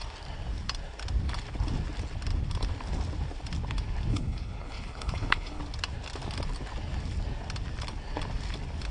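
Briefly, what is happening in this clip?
Mountain bike riding along a leaf-covered dirt singletrack: tyres crunching over dry leaves, with a steady low rumble and frequent clicks and rattles as the bike jolts over the trail, picked up by a microphone on the handlebars.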